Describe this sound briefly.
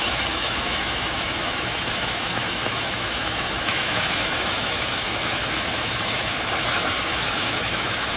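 Marinated pork slices sizzling steadily in hot oil in a frying pan, with an occasional faint click.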